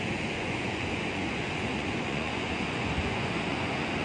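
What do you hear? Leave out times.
Niagara Falls, the water rushing and falling in a steady, unbroken noise.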